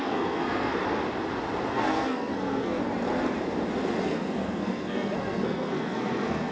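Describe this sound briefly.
A field of WISSOTA Street Stock race cars' V8 engines running together around a dirt oval as the pack takes the green and races, the engine notes rising and falling as the cars pass.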